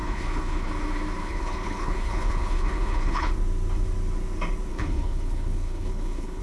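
A steady low hum with a faint whine, broken by three short clicks of a utensil against a metal bowl about three and a half, four and three-quarters and four and a half seconds in.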